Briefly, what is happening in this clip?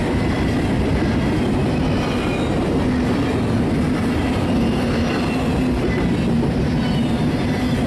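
Double-stack intermodal freight cars rolling past close by: a loud, steady rumble of steel wheels on rail with a clickety-clack over the rail joints.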